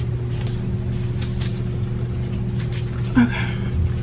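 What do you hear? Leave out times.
Steady low hum of room tone in a small room.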